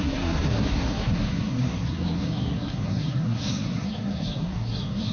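Outdoor street ambience: a steady low hum with wind rumble on the microphone, and from about halfway in, birds chirping in short, repeated downward notes.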